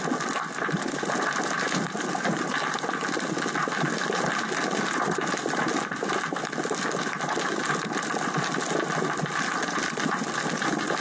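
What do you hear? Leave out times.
Underwater crackle of small rocks rolling across the sea floor, moved by the current and tide: a steady, dense patter of tiny clicks.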